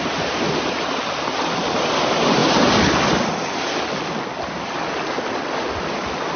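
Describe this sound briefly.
Small surf breaking and washing up a sandy beach.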